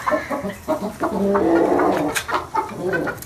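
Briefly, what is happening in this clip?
Several hens clucking and calling in short bursts, with a few scratchy clicks among them; the hens are wary of being let out of their room.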